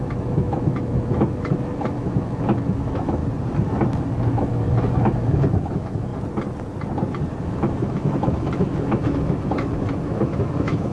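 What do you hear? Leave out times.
Milk tanker lorry's engine running steadily, heard from inside the cab on the move, with many sharp, irregular ticks over the top.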